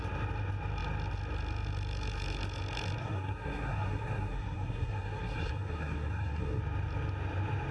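Street stock race car's engine running steadily, heard from inside the cockpit with a deep low rumble, as the car circles the track after the race finish.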